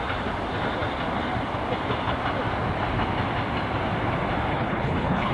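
Vintage Tait electric suburban train approaching along the track, its wheels running on the rails, growing slightly louder as it comes closer.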